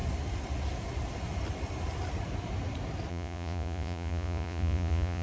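Steady low rumble of nearby car engines, growing a little louder near the end.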